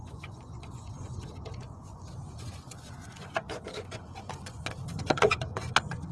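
Thin sheet-metal exhaust manifold heat shield clinking and rattling against the engine as it is worked loose and lifted out. The sharp metallic clicks come irregularly from about halfway in, loudest near the end, over a steady low hum.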